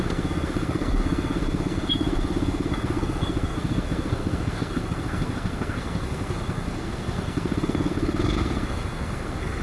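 Small pit bike engine running steadily at low throttle, faint, picking up briefly about seven and a half seconds in.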